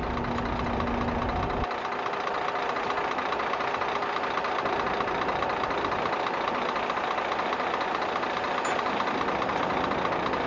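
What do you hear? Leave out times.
Heavy diesel engines of a Volvo crawler excavator and a Scania P380 dump truck running steadily while the excavator loads dirt into the truck, with a few short knocks scattered through.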